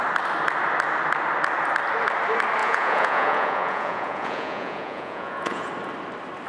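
Table tennis balls clicking sharply and irregularly off paddles and tables, many hits in quick succession, over a steady murmur of voices.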